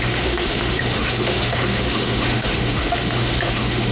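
Thin gravy bubbling at a simmer in a skillet: a steady bubbling hiss with many small pops, over a steady low hum.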